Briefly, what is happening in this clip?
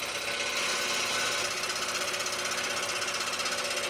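Scroll saw running steadily as its reciprocating blade cuts through a thick block of hard plum wood.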